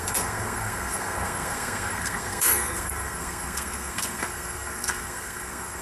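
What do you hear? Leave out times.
Scattered faint clicks and taps of a wire tomato cage's locking clips being snapped onto its metal rungs.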